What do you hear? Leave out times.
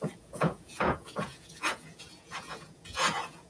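Rubber-gloved hand rubbing dry seasoning into raw tuna steaks: faint, irregular soft taps and rubbing sounds.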